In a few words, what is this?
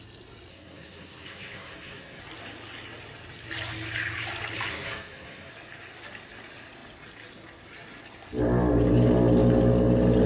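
water tap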